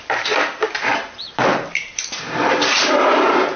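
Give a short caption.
Small metal hardware (bolts, washers and nuts) clinking and clicking as it is handled and fitted through holes in a plywood panel, with many short knocks and a few longer scraping sounds.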